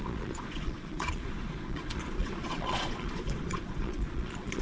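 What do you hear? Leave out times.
Sounds aboard a small fishing boat at sea: water against the hull and wind on the microphone, with scattered light clicks.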